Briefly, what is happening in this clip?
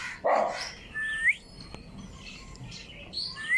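Indian ringneck parakeet calling at its reflection.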